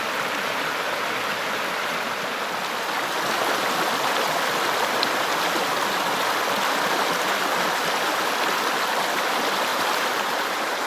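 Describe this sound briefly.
Shallow river water running over rocks in riffles: a steady rushing that grows louder in a few steps.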